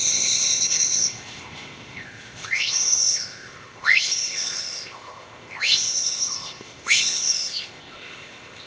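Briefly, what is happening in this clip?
Baby long-tailed macaque yelling.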